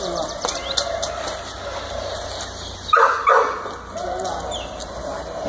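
A dog barking twice in quick succession about two and a half seconds in, two short, loud barks.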